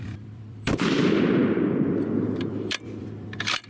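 A single shot from a custom 7mm PRC bolt-action rifle with a muzzle brake, firing a Berger 195-grain bullet over a hot 65-grain charge of H1000. It goes off with a sharp crack about a second in, followed by a long echo that fades over about two seconds. A few metallic clicks come near the end as the bolt is worked, with the heavy bolt lift typical of a high-pressure load.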